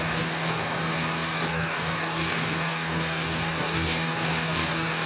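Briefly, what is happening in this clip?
Cessna 172's piston engine and propeller droning steadily in level flight, heard inside the cabin as a constant hum over a wash of wind and engine noise.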